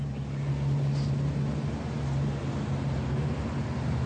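Street traffic: a motor vehicle's engine running close by with a steady low hum, over road noise.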